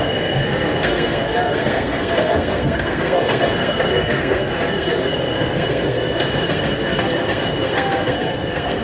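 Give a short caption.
R42 subway train running along elevated track: a steady rumble of wheels on the rails, with a constant high whine above it.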